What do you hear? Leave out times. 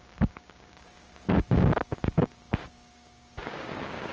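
Film runout noise from blank leader.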